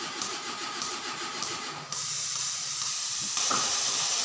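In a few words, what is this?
cutting torch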